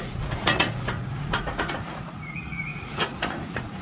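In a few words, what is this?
hand truck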